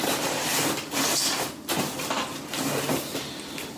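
Rummaging in a cardboard box of beer cans: cardboard rustling and scraping as a can is slid out from between the box's cardboard dividers, with a few light knocks.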